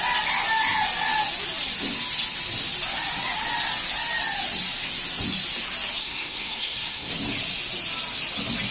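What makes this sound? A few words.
chicken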